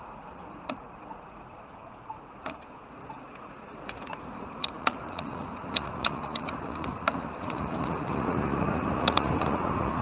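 Wind and road noise on a bicycle-mounted camera, growing steadily louder over the second half as the bike picks up speed, with scattered sharp clicks and rattles from the bike.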